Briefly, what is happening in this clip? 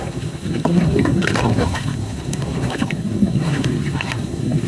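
Wind buffeting the microphone over a jet ski on open water, a steady low rumble, with scattered small knocks and clicks.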